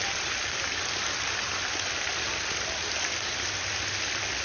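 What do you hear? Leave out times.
Steady, light pattering rain, with faint ticks of single drops here and there.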